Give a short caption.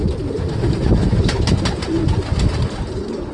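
A flock of domestic pigeons cooing continuously, many birds overlapping, with sharp flutters of wing flapping now and then.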